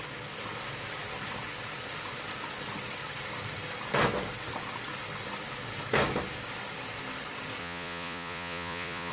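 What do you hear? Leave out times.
Scattered clinks and knocks of an aluminium saucepan and a spatula against a wire-mesh strainer as thick béchamel sauce is poured and worked through it.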